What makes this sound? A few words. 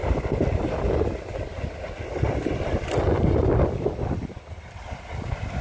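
paddle steamer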